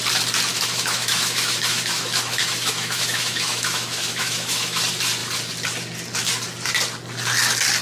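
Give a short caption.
Plastic Ice Cream Magic ice-cream maker shaken hard by hand, the half-melted ice and salt inside rattling and sloshing in a rapid, continuous racket.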